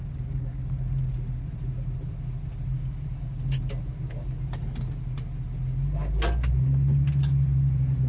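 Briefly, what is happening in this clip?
1969 Ford Mustang's engine and exhaust running while driving, a steady low rumble heard from inside the cabin.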